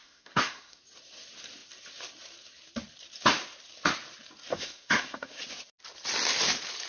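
Footsteps crunching on dry bamboo leaves, a step every half second to a second. After a short break about five and a half seconds in, a denser rustling and crackling of dry leaf litter being handled around a bamboo shoot.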